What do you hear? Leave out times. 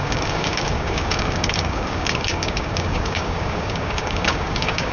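Small fire of scraped birch bark tinder just catching and crackling.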